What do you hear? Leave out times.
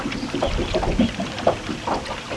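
Small ripples lapping and slapping irregularly against a bass boat's hull, with a few isolated sharp ticks.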